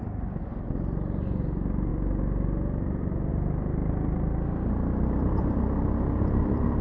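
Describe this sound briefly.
Go-kart engine running hard from the kart's own onboard camera, its pitch rising and falling with the throttle.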